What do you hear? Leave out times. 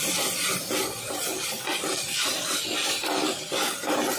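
Wooden spoon stirring and scraping sliced onions frying in an earthenware clay pot, a run of quick irregular scraping strokes.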